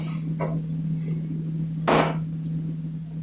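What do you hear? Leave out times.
A spoon stirring biscuit batter in a glass mixing bowl: irregular clinks and scraping, with a couple of sharper knocks against the glass.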